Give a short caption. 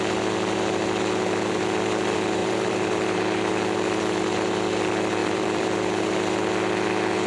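Gyroplane engine running at a steady cruise power in flight: an even drone that holds pitch throughout, with the rush of air past the aircraft.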